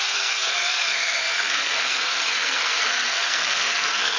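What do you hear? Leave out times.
Cordless mini chainsaws cutting a branch.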